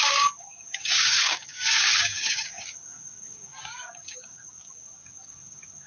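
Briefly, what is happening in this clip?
Electric RC crawler truck driven in short bursts of throttle on a steep dirt bank.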